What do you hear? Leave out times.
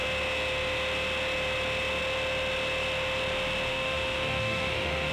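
Electric motor and rotor of a Blade 400 RC helicopter running in flight, heard up close from a camera mounted on the helicopter: a loud, steady whine at constant pitch over a rushing hiss of rotor noise.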